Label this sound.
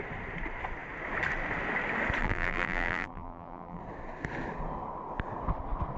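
sea waves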